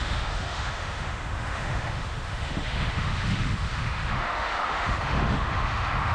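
Skis sliding and scraping over snow while wind buffets the microphone of a camera carried by a moving skier: a steady rush with a deep rumble, the scraping hiss growing brighter a little past halfway.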